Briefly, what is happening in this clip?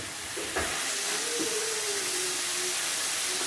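Genjer (yellow velvetleaf) stir-frying in a hot metal wok: a steady sizzle.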